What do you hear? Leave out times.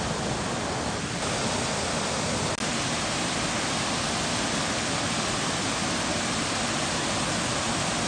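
Steady, even rush of a waterfall.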